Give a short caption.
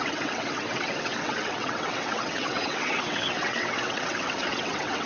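A shallow rocky river flowing over and around boulders, a steady rushing and trickling of water.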